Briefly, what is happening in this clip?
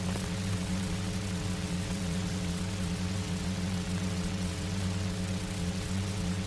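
Steady electrical hum with background hiss from the recording itself.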